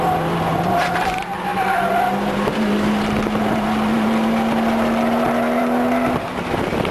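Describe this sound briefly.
Mitsubishi Lancer Evolution IX's turbocharged four-cylinder engine heard from inside the cabin at track pace, its pitch climbing and dropping back several times through the gears and corners.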